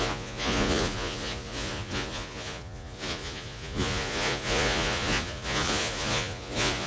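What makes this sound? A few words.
packaging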